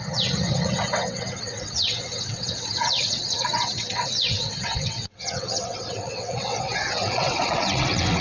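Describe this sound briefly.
Birds calling outdoors.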